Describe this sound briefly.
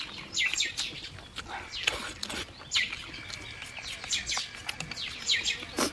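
Small birds chirping in repeated quick runs of short, high notes, over a person chewing a mouthful of food.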